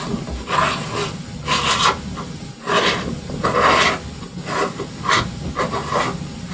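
A thin metal pick scraping around a rubber lip seal as it is tucked into an aluminium transmission clutch drum bore: a series of short, faint scratching strokes, roughly one or two a second.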